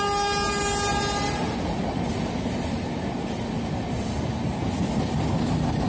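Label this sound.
train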